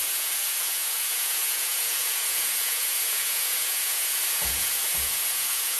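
Chicken tender pieces sizzling steadily in a hot skillet as they are turned, with a few soft knocks of the utensil against the pan.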